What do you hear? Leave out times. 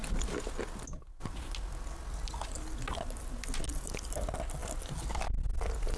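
Close-miked biting and chewing of a soaked chunk of chalk: a continuous stream of irregular wet crunches and crackles.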